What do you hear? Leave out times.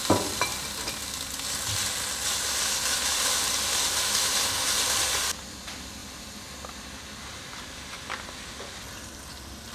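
Wide tofu noodles sizzling in a frying pan as they are stir-fried with wooden chopsticks.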